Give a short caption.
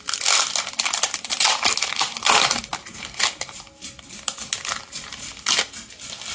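Foil wrapper of a trading-card pack crinkling and tearing open in irregular bursts of rustling.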